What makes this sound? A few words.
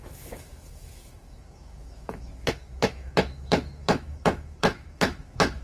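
hammer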